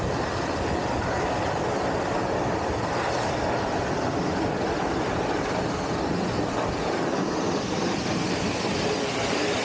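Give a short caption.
High-pressure wash wand spraying a steady jet of water onto a motorcycle's engine and frame to blast off built-up grime.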